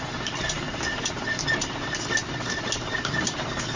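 Petrie's Special grinder in an old belt-driven machine shop, running with a steady hum and a regular click a little over twice a second. It is near the limit of the power the shop's drive system can give.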